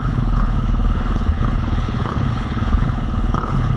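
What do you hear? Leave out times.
Single-cylinder four-stroke KTM 350 SX-F motocross bike running loud and continuously on the track, with the engine note rising and falling under the throttle.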